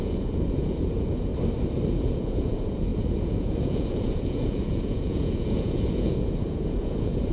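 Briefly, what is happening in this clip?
Steady wind buffeting the microphone as it moves downhill at speed, a loud unbroken low rumble.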